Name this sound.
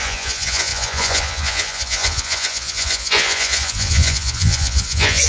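clicking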